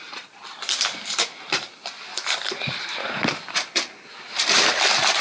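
Paper rustling and crinkling with small clicks as a folded paper slip is drawn from a pile and opened, with a louder stretch of rustling about four seconds in.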